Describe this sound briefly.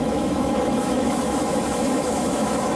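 SMRT C151 metro train running at steady speed on elevated track, heard from inside the passenger car: a continuous rumble of wheels on rail with steady motor tones.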